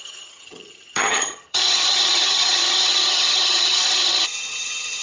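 Belt grinder running with a small steel plate pressed against its abrasive belt: a steady grinding hiss over the machine's hum, starting about one and a half seconds in and easing slightly a little past the middle. Before it, near-quiet with one short scrape about a second in.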